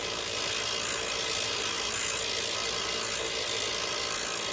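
Badland 2000 lb 12-volt electric winch running steadily, its motor and gearing winding the wire rope.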